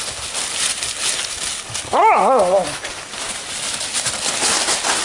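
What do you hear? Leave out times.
Dry fallen leaves crackle and rustle underfoot as the dogs and the person filming run through the leaf litter.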